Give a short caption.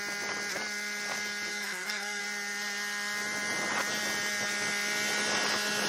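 Yanmar compact diesel tractor engine running at a steady pitch while the tractor is driven down loading ramps off a truck, with a few clanks.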